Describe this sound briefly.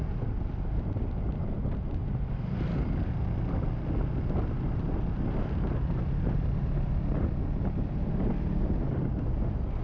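Wind buffeting the microphone while moving along a road, a steady low rumble with a faint engine hum underneath and a few brief swells of passing traffic.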